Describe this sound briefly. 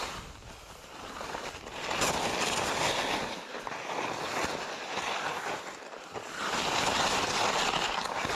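Skis sliding and scraping over packed snow through a series of turns.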